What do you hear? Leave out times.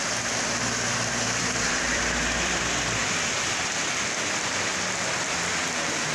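Steady rain pouring onto a wet asphalt road.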